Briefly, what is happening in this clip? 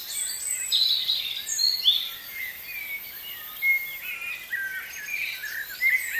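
Birds chirping and calling in a dense chorus of short, quick chirps.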